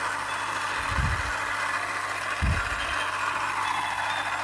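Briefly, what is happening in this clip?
Steady whirring hiss.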